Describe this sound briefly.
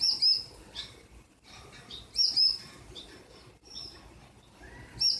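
Gouldian finch calling.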